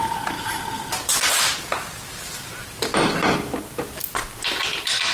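Metal tools and minibike parts being handled, clinking and knocking, with several sharp clinks close together near the end. At first, a faint steady whir from the minibike's rear wheel spinning freely on its bearings.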